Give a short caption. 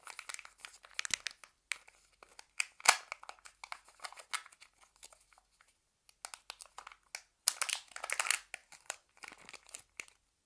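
A Kinder Joy egg being unwrapped and opened: its foil wrapper and the foil and paper lids on the two plastic halves crinkling and tearing as they are peeled off.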